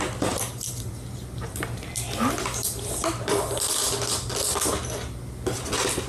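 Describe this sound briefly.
Plastic toy axle sticks clicking and rattling as they are pulled out of a plastic insert tray and set down on a table: a quick, irregular series of light clicks.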